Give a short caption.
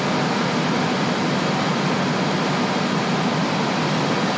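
Steady din of factory machinery, overhead conveyors and a press running.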